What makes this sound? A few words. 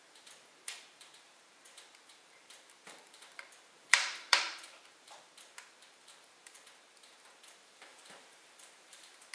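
wood fire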